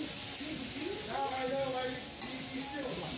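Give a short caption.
Food sizzling on a hot teppanyaki griddle, with a couple of sharp metal clicks, and people talking in the background.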